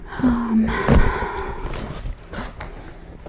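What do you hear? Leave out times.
Handling noise from opening a cardboard shipping box and going through its contents: rustling with scattered knocks and clicks.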